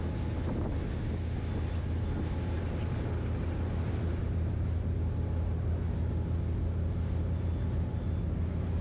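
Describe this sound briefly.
Parasail tow boat's engine running steadily under way, a low even hum, with wind buffeting the microphone and the rush of the wake.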